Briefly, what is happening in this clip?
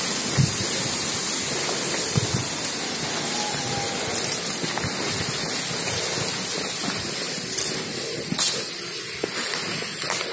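A steady high hiss with a few scattered footsteps scuffing on stone paving.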